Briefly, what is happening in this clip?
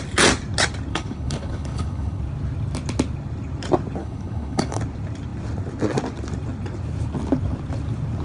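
Hands working a small cardboard shipping box and a paper shipping label.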